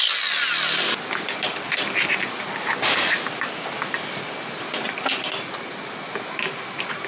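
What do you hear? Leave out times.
Angle grinder with a thin cutoff disc cutting a metal rod clamped in a vise.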